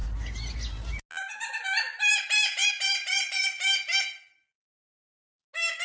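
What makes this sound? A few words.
chicken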